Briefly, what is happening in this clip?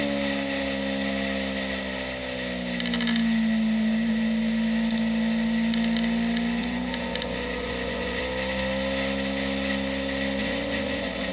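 Yamaha YZF-R3's 321 cc parallel-twin engine running hard at high revs, its pitch rising and falling as it accelerates and eases off through corners.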